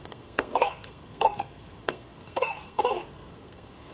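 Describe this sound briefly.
A baby fake coughing.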